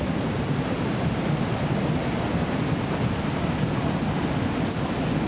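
Steady rush of muddy floodwater from an overflowing river pouring across open ground, mixed with heavy rain; a loud, even noise with a deep rumble and no breaks.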